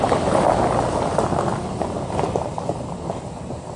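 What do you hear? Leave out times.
Toyota 4Runner driving on a dirt forest trail.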